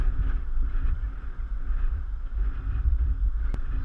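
Strong gusty wind buffeting the microphone, a deep rumble that rises and falls, with one sharp click near the end.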